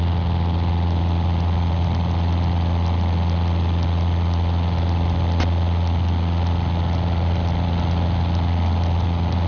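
Cessna 150's Continental O-200 four-cylinder engine and propeller droning steadily in cruise flight, a constant low, even hum with no change in pitch.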